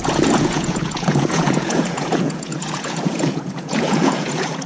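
A small hooked pike splashing and thrashing at the water's surface close to the bank, with many scattered short clicks and taps throughout.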